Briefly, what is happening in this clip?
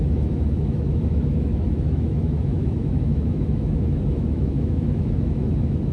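Steady low rumble of an Airbus A319's engines and rushing airflow, heard inside the passenger cabin in flight.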